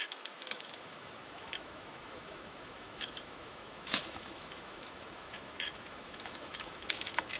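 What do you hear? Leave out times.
Bamboo leaves and stems rustling as someone pushes through a dense thicket, with a couple of short bird chirps.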